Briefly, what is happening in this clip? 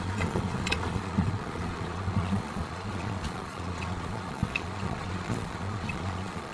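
Beko front-loading washing machine rinsing: the drum motor hums on and off as the drum turns, and wet laundry and water slosh and thud inside.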